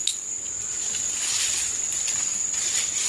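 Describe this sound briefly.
Rural outdoor ambience.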